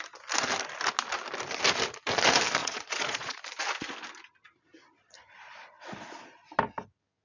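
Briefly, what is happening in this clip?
Baking parchment rustling and crinkling as it is peeled off a freshly baked honey-cake layer.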